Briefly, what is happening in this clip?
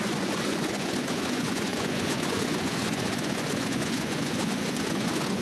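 Motorcycle engine running steadily at cruising speed, heard from on the bike, with constant wind rush over the microphone.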